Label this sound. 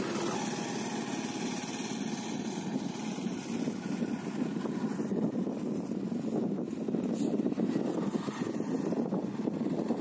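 motorcycle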